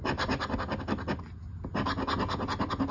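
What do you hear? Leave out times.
A scratcher tool rubbing the coating off a paper lottery scratch ticket in quick back-and-forth strokes, in four bursts with short pauses between.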